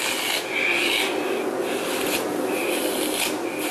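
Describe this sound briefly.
Wide-tooth comb dragged through thick, dry natural hair as it is combed out and detangled: faint, irregular scratchy strokes with scattered sharp clicks.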